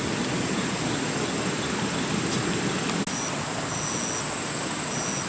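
Forest ambience: a steady hiss with a faint, high, constant insect drone. After a cut about three seconds in, an insect chirps in short high pulses, roughly once a second.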